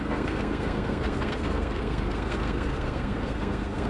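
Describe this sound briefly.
Off-road go-kart's engine running steadily while the kart is driven along a dirt trail, holding a near-constant pitch.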